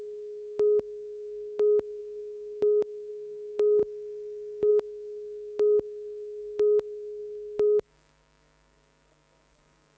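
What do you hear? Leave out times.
Broadcast videotape line-up tone.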